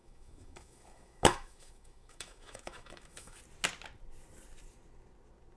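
A plastic Blu-ray keep case being handled and opened: a sharp snap a little under one and a half seconds in as the case is popped open, and another click about three and a half seconds in, with light rustling and ticking of plastic and paper inserts between.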